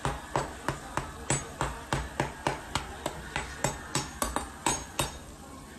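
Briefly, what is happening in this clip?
A chef's knife tapping repeatedly on the hard, broiled skin of a roast pork shoulder.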